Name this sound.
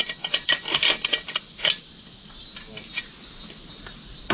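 welding electrode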